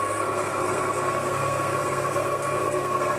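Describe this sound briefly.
Milling machine taking a slow cut with a T-slot cutter turning at about 200 RPM, the cutter milling a T-slot in metal.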